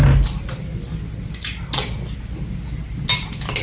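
Metal spoon clicking against a glass cereal bowl as cereal and milk are scooped: several light, separate clinks, a few with a brief ring near the end. A short low murmur right at the start.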